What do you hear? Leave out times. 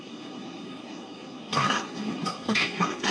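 Child's spoon scraping and knocking against a plastic plate while scooping food.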